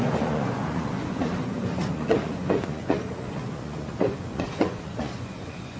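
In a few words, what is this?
train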